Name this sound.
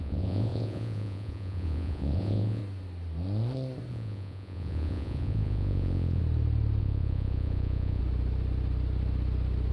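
car exhaust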